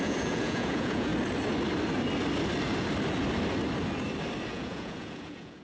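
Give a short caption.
A freight locomotive's chime horn sounds several blasts with short breaks as the train approaches.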